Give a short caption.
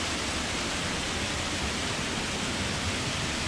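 Steady rush of a small waterfall heard up close from behind and beside the falling water, as it pours onto rock and into a shallow pool; an even, unbroken wash of water noise.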